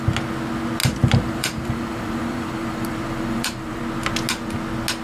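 Click-type torque wrench, set to 30 inch-pounds, on an SMA connector: about eight sharp clicks at uneven intervals as the wrench reaches its set torque, over a faint steady hum.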